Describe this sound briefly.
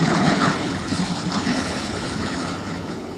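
Heavy diesel machinery working in a rock quarry: a tipper truck and hydraulic excavators running, with recurring loud scrapes and clatters of broken rock.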